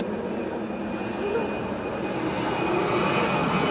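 Jet airliner's engines running on the runway: a steady high whine over a rushing noise, growing a little louder near the end as the plane gathers speed.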